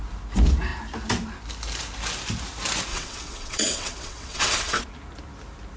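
Handling noises from a door and the metal lock parts being fitted to it: a dull knock about half a second in, a few light taps and rustles, and a sharp metallic click a little after the middle, the loudest sound.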